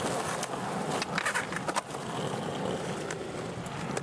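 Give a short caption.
Skateboard wheels rolling steadily over concrete, broken several times by sharp clacks of the board striking the ground.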